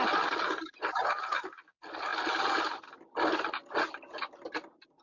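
Domestic sewing machine stitching a seam in three runs of about a second and a half each, with brief stops between them, then only scattered small noises near the end.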